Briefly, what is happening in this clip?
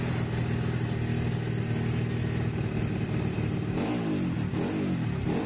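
Motocross bike engine revved while the bike stands on its paddock stand.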